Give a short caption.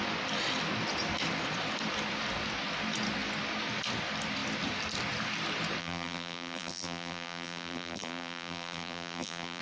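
Eating chicken curry with rice by hand from a metal plate: soft wet squishing of fingers in the curry.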